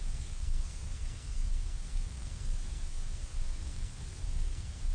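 Steady hiss with a low rumble underneath: the background noise of an old recording, with nothing else sounding.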